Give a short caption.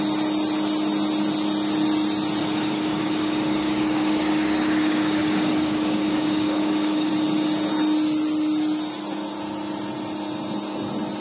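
Small electric pressure washer running, its motor and pump giving a steady hum under the hiss of the water jet.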